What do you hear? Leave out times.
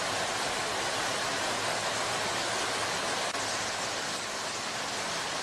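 Heavy rain pouring steadily onto palm fronds and foliage, a dense, even hiss of falling water.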